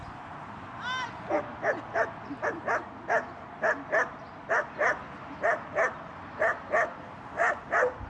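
Dog barking steadily in quick pairs, about two to three barks a second, while guarding the protection helper after releasing the sleeve. A short whine comes just before the barking starts, about a second in.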